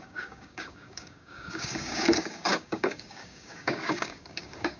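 Corrugated plastic hose being pushed down into a plastic barrel, scraping and knocking against the barrel's inside as it goes. The knocks are scattered, with a longer scrape and the loudest knock about two seconds in.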